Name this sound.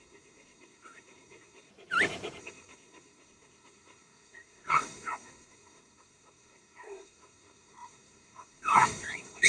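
puppy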